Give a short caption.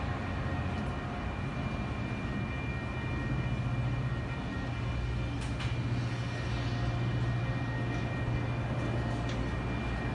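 Caltrain passenger train rolling steadily past at a grade crossing: a continuous rumble of the cars' wheels on the rails, with a faint steady high-pitched tone over it.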